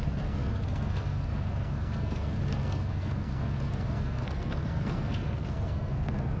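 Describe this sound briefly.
Kawasaki Teryx side-by-side's V-twin engine running at trail speed on a rocky track, its pitch rising and falling with the throttle, with scattered knocks and rattles from the rough ground.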